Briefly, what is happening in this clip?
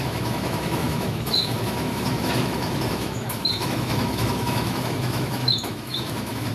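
Motor-driven dough roller (dough brake) running steadily as dough is worked through its rollers.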